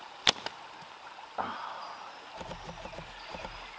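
Hand catapult (slingshot) firing a stone: one sharp snap of the released bands about half a second in, with a fainter click just after. A softer second sound follows about a second later, then low rustling.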